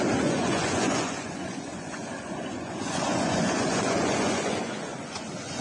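Small waves breaking and washing up a sandy beach, the surf swelling and falling back twice, with a third wash building near the end.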